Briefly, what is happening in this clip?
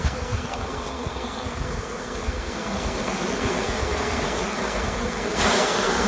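Honeybee swarm buzzing, a steady dense hum from many bees as the cluster is scooped by hand and moved into a hive.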